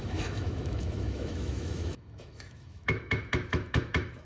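Sauce sizzling and bubbling in a frying pan as it is stirred with a wooden spoon, cut off abruptly about two seconds in. Then a quick run of about seven sharp knocks with a slight ring: the wooden spoon tapped against the pan.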